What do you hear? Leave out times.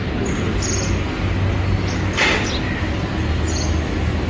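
Birds chirping and calling faintly in short, scattered notes over a steady low hum.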